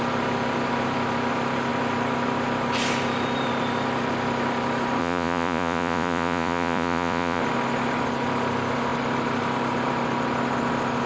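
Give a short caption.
R-11 refueling truck's engine running slowly with a steady hum as the truck creeps up a ramp into an aircraft's cargo hold.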